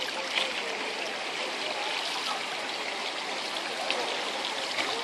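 Pool water splashing and churning steadily as a child kicks, face-down and held by the hands, with small splashes throughout.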